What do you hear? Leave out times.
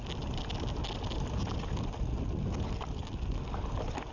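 Mountain bike riding fast down a dirt trail: wind buffeting the microphone over tyre rumble, with frequent knocks and rattles from the bike on the rough ground.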